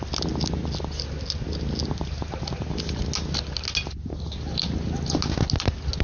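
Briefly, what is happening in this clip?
Hedgehog chewing dry cat food kibble, with many irregular sharp crunches and clicks.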